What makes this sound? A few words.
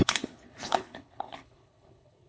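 coffee pods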